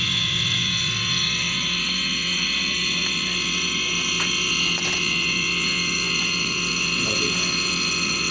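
An electric motor running steadily, with a low hum and a high buzzing whine that hold unchanged, and a couple of small clicks about halfway through.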